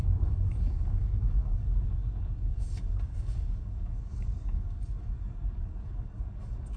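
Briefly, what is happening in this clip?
Low road and tyre rumble inside a Tesla's cabin on slick, icy roads, slowly fading as the car slows toward a stop.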